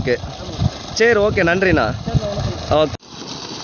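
Men talking over the steady rush of water jetting from the 2-inch outlet pipe of a solar borewell pump and splashing onto soil. About three seconds in the sound cuts off abruptly, then a quieter steady rush of water continues.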